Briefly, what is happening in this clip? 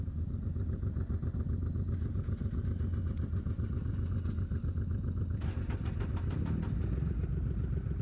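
Triumph Rocket III's big three-cylinder engine idling steadily while stationary.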